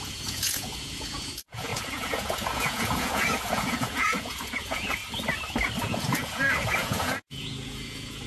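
Chickens clucking over two sharp knocks of a machete on bamboo shoots, followed by the clatter of firewood sticks being handled at a stone stove.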